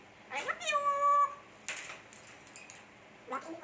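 African grey parrot giving a drawn-out call, rising and then holding a steady note, about half a second in. A sharp click follows, and a shorter rising call comes near the end.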